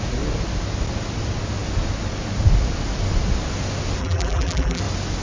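A steady, even rushing noise, full and unbroken across high and low pitches, with a brief low bump about two and a half seconds in; it cuts off abruptly at the very end.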